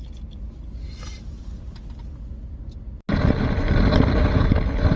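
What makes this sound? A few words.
truck towing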